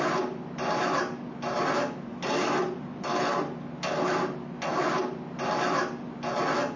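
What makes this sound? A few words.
file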